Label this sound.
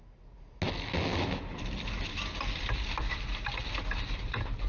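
demolition explosion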